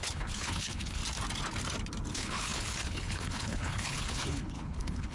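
Irregular rustling and crinkling as leftover food is packed up, over a steady low rumble.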